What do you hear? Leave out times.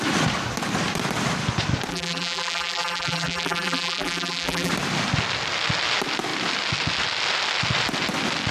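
Fireworks display: a rapid, near-constant barrage of aerial shell bursts and bangs over a continuous crackle.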